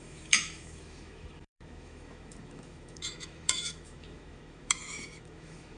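Spoon clinking against a plate during a meal: four or five sharp separate clinks over a low steady hum, with a brief dropout about one and a half seconds in.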